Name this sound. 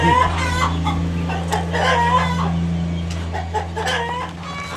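chicken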